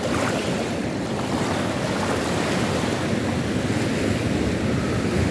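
Ocean surf breaking and seawater washing in the shallows, a steady rush, with wind on the microphone.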